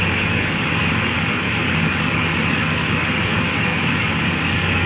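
The six-cylinder Isuzu diesel engine of a Sumitomo SH350 excavator running steadily. The engine is blowing thick black smoke and is down on power, which the mechanic suspects is caused by worn fuel injectors.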